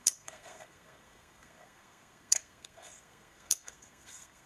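Handling of a metal-cased emergency-stop button: about four sharp, irregular clicks and taps over faint rustling.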